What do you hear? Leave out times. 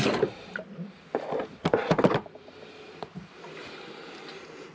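Knocks, clicks and rubbing of a suction hose and fittings being handled down in an oily boat bilge.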